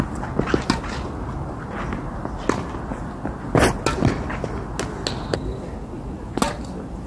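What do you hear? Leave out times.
Tennis play on a hard court: short sharp pops of racket strings striking the ball and the ball bouncing, among lighter footstep scuffs.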